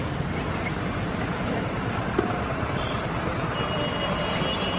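Steady outdoor traffic noise from a road.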